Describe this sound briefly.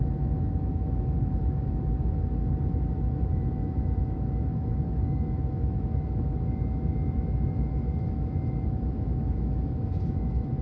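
Airbus A319-100 cabin noise heard at a window seat over the wing: a steady low engine and airflow drone during the descent toward landing.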